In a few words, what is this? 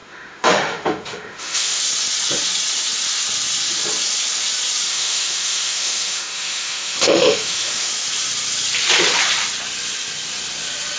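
water tap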